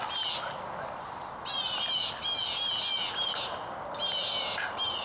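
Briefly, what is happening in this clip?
A songbird singing, repeating a short phrase of quick downward-sweeping notes over and over, against a steady background hiss.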